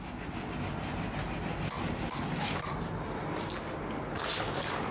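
Whiteboard duster wiping marker off a whiteboard: a steady rubbing hiss, with three short knocks about two to three seconds in and another brief, louder rub near the end.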